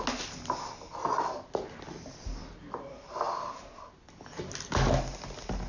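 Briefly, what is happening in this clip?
A partly filled plastic water bottle is flipped and hits a plastic cup and a wooden table.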